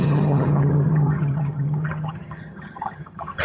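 Horror film soundtrack: a sustained low note fades out about two seconds in. It gives way to faint watery trickling and small drips, and a short, sudden rush of noise comes near the end.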